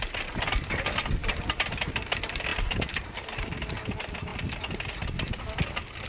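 Dog cart with spoked bicycle-type wheels rolling fast over a rough dirt track, its metal frame rattling and clicking constantly over a low rumble from the ground.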